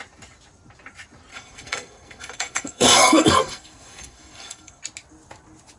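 A person coughs, one short hard burst about two and a half seconds in, between light clicks and taps of tools being handled at a metal tool chest.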